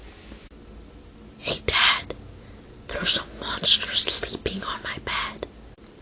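A boy whispering in several short bursts, beginning a little under two seconds in and stopping shortly before the end.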